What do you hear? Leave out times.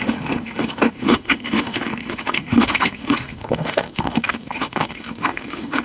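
Close-miked chewing of a mouthful of rice with fried Spam cubes, Jamaican-style sauce and a cube of pickled chicken radish: a dense run of short wet clicks and smacks.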